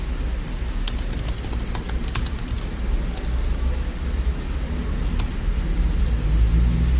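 Computer keyboard typing: a few scattered keystroke clicks over a steady low hum.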